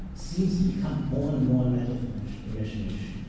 LIMINAL ZONES WORKSHOP, CYPRUS, Nikosia, 5-7 Nov 2008, Florian Schneider at his lecture "imagunary property"